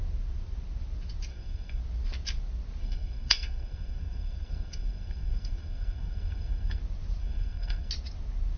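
Screwdriver tip pushing cotton wadding into the metal tank of a Thorens petrol lighter: scattered light clicks and scrapes as the steel knocks against the lighter's metal case, the sharpest about three seconds in.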